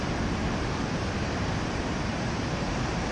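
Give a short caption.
Atlantic surf breaking and washing up the beach, a steady rushing wash.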